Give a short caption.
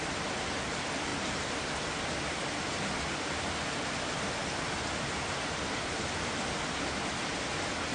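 Heavy rain falling steadily.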